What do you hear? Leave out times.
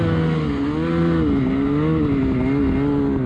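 Snowmobile engine revving up and down over and over while being ridden.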